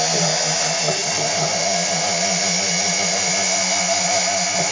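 Jeweller's flex shaft rotary tool running steadily, a roll of 400-grit sandpaper on its mandrel sanding and smoothing the filed edges of a metal cuff bracelet.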